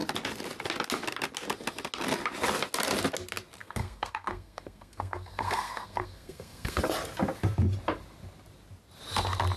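Cardboard box being opened by hand and a clear plastic tray of bagged accessories handled, with rapid clicking and scraping of cardboard and plastic for the first few seconds, then sparser clicks and plastic-bag rustling.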